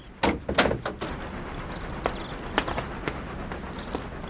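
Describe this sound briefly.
A few sharp, isolated knocks.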